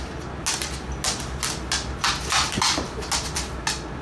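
A dog's claws clicking and tapping on a hardwood floor as it shifts about, about a dozen sharp, irregular clicks that stop near the end.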